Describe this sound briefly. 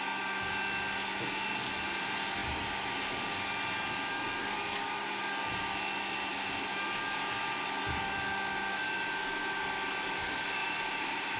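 Vacuum cleaner running steadily with a whine while it sucks dust and grit off the top of an elevator car. A few dull knocks are heard along the way.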